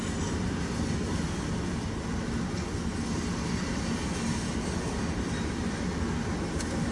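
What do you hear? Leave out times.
Freight train cars rolling past a grade crossing: a steady rumble of wheels on rail, heard from inside a car.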